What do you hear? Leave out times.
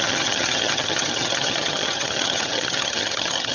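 Sticker-covered caster wheel spun by hand, whirring and rattling on its axle in its metal bracket as it spins down.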